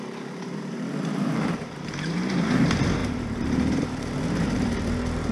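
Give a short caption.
Enduro motorcycle engines revving in uneven bursts that rise and fall as the bikes are ridden up a steep gully, with voices calling out now and then.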